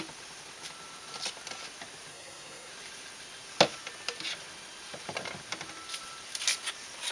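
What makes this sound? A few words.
plastic bottles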